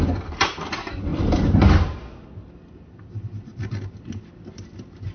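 A kitchen drawer is pulled open and utensils rattle and clink as a knife is taken out. The drawer slides shut with a knock a little over one and a half seconds in, the loudest moment. After that come only faint small clicks of handling.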